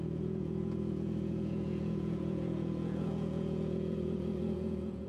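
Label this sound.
car engine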